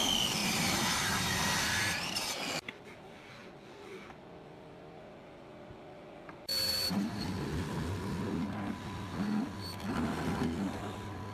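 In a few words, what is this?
power tools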